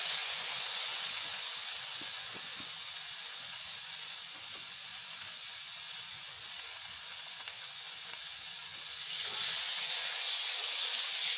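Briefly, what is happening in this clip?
Beef steak sizzling in oil on a hot steel cooking disc.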